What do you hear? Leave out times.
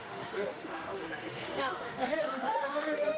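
Several people talking over each other, starting abruptly after a brief moment of dead silence.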